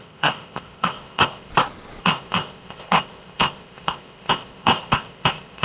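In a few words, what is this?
board writing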